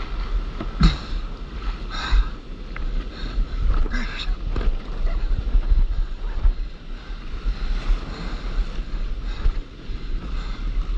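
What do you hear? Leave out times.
Whitewater foaming and rushing around a stand-up paddleboard as it is paddled out through broken surf.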